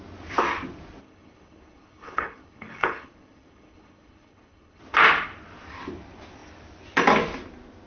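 Kitchen knife slicing an eggplant on a plastic cutting board: about six separate cuts, each ending in a short knock of the blade on the board, the loudest about four and a half seconds in.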